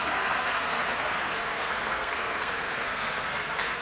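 Audience applauding in a large hall, a steady clatter of many hands that starts to fade near the end.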